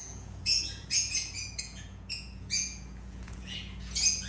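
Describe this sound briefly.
Lovebirds giving many short, shrill chirps and squawks.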